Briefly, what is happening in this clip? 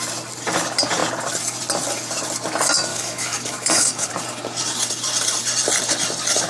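Utensil stirring in a stainless steel pot of melting sugar and baking soda, knocking against the pot with several sharp clinks.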